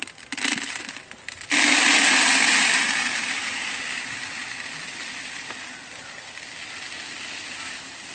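White fertilizer granules poured from a large metal pot into a plastic bucket. Light rattling gives way about one and a half seconds in to a sudden rushing hiss of falling granules, which slowly tapers off.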